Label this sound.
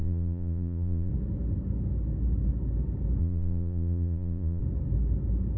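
car interior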